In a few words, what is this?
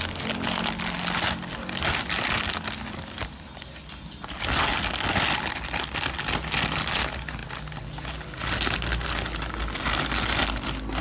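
plastic bag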